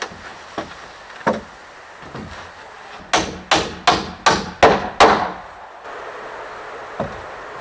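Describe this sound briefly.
Hammer blows on a wooden cabin roof frame.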